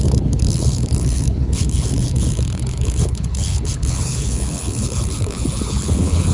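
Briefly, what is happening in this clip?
Steady low rumble of a boat's motor running, with wind buffeting the microphone.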